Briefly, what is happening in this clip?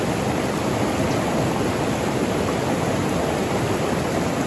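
River rapids rushing over boulders, a steady, even roar of white water.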